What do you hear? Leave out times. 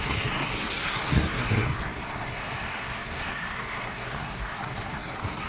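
Thin high whine of a CopterX 450 PRO electric RC helicopter in flight at a distance: its 3550kv brushless motor and belt-driven rotors.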